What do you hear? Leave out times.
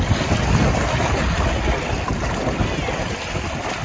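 Wind-driven waves washing and splashing against shoreline rocks, with wind buffeting the microphone as a gusty low rumble.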